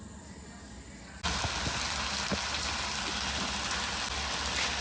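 Diced pork sizzling in hot oil in a steel wok, starting suddenly about one and a half seconds in after a near-quiet start, with a few faint clicks.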